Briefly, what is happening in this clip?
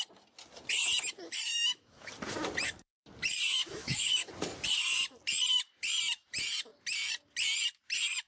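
FoxPro 'Vermin Pest Control' predator call.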